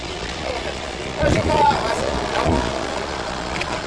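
Outdoor street sound with people's voices calling out at a distance, and one sharp thump a little past halfway through.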